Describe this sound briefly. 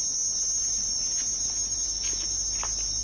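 A steady, dense chorus of insects: an unbroken high-pitched shrill that neither pulses nor changes.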